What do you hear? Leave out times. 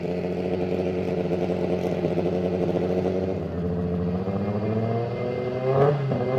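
Loud 1000+ hp turbocharged Lancia Delta drag car engine idling steadily.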